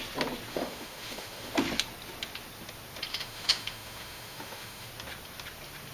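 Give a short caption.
Scattered light metallic clicks and taps as cast cam bearing caps and their bolts are handled and set in place over the camshaft on a Chrysler 4.7L V8 cylinder head.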